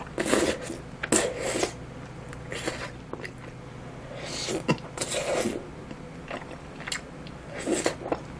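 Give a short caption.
Close-miked slurping and chewing of long, saucy tteokbokki rice cakes and fish-cake strips.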